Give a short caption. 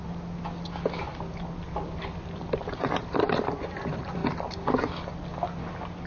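Pomeranian puppies lapping water from a stainless steel bowl: quiet wet clicks.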